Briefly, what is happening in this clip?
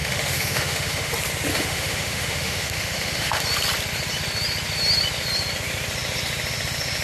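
A small engine running steadily with a fast, even low throb.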